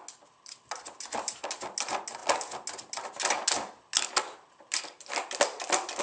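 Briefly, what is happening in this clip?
A dog pawing and nosing at a hard plastic treat-puzzle toy.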